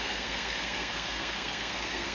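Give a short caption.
Inland cargo barge passing on a canal: a steady rush of water from its wash.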